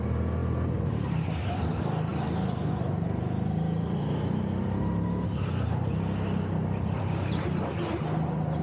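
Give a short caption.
Go-kart engine running at speed around a track, its pitch rising and falling steadily with the throttle through the corners.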